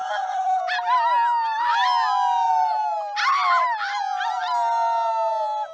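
A group of children and adults howling like wolves together. Several long, overlapping howls slowly fall in pitch, and fresh howls join in about every second or so.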